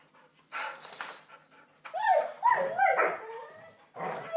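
Airedale terriers whining at a baby gate in short cries that rise and fall in pitch, starting about halfway through, after a brief scratchy noise.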